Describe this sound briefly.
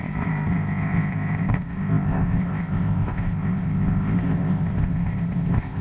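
A small motor running steadily at a near-constant pitch, with a few brief wobbles in pitch and a few short clicks.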